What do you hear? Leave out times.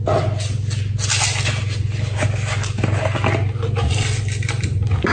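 Hands handling small plastic cases and a plastic piping bag of clay.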